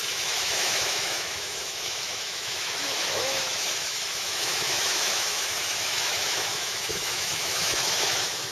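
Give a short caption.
Wind buffeting the microphone over the steady wash of choppy sea surf, swelling and easing a little.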